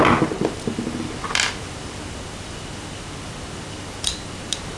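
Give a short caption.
Metal parts of a Hi-Capa 3.8 gas airsoft pistol and hex keys being handled and set down on a wooden tabletop: scattered separate clicks and knocks.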